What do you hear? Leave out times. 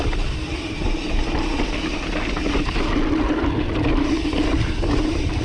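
Intense Sniper cross-country mountain bike rolling fast down a dry, dusty dirt singletrack: a steady rush of tyre and wind noise with a constant low hum, without breaks.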